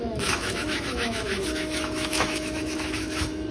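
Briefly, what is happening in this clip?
Quick, repeated rubbing strokes over transfer tape, burnishing a vinyl stencil down onto the wooden top of a cable spool.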